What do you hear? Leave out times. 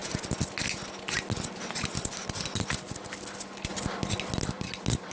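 Loosened cylinder head bolts being drawn out of a BMW B38 engine's aluminium head by hand and clinking together in a bunch: scattered, irregular light metallic clicks.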